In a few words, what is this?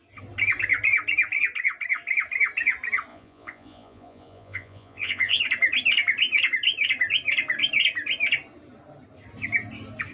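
bulbul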